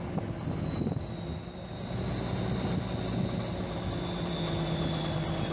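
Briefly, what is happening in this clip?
Cummins N14 inline-six turbo diesel running in a 1989 International F-9370 dump truck. It begins abruptly, holds a raised, steady speed with a brief dip.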